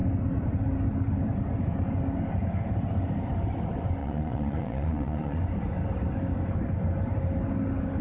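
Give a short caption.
The diesel engine of a Caterpillar XQ300 300 kW portable generator set running steadily.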